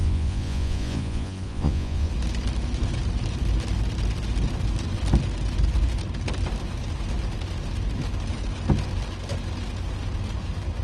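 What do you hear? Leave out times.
Rain pattering on a car's roof and windshield, heard from inside the cabin over the steady low rumble of the car and its tyres on the wet road, with scattered louder drops ticking sharply.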